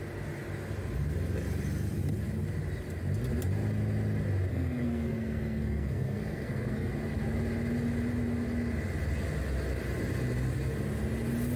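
Volkswagen Voyage's engine heard from inside the cabin while driving in traffic, its pitch rising and falling several times as the car speeds up and eases off.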